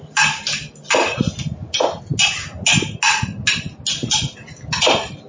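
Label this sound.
spoon on plate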